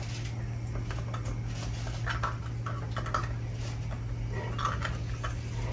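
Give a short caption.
Metal tongs clicking and scraping against a metal wok as a long strip of dried pork skin is turned in hot frying oil: a scattering of sharp, irregular clicks over a steady low hum.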